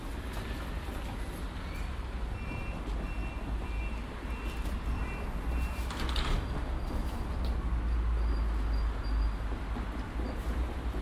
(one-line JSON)
{"title": "hochdahl, bahnhof, gleis", "date": "2008-04-19 10:44:00", "description": "mittags, ein - und abfahrt einer s-bahn, kommunikationen auf dem bahngleis\nproject: :resonanzen - neanderland soundmap nrw: social ambiences/ listen to the people - in & outdoor nearfield recordings", "latitude": "51.22", "longitude": "6.94", "altitude": "137", "timezone": "Europe/Berlin"}